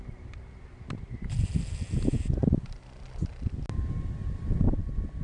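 Wind buffeting the microphone in irregular low gusts. There is a brief hiss about one and a half seconds in, and a click near four seconds in, followed by a faint steady high tone.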